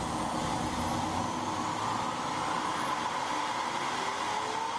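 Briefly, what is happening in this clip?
Homemade turboshaft engine running at full power.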